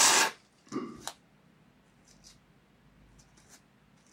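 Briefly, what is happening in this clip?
Aerosol solvent cleaner hissing in two short sprays.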